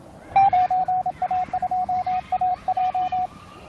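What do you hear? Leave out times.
Morse code (CW) on the 40 m amateur band received on a Tecsun PL-368 portable receiver: a beeping tone keyed in dots and dashes over band hiss.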